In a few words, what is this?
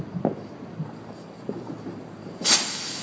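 firework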